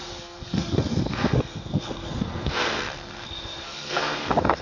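Compass Atom 6HV radio-controlled helicopter flying overhead, its steady motor and rotor whine carrying through. Louder rushing surges of rotor noise come about a second in and again near the end.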